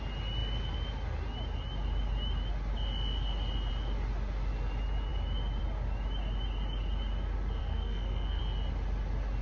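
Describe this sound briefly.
Fire apparatus engines running steadily in a low, continuous rumble at a fire scene.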